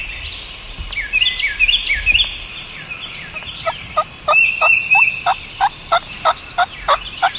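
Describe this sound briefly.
Wild turkey yelping.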